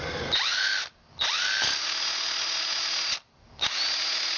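Chicago Electric 18-volt cordless 1/4 in. hex impact driver spinning freely with no load, triggered three times. Each time the motor whine rises quickly and then holds steady, first in a short burst and then in two longer runs, with no hammering from the impact mechanism.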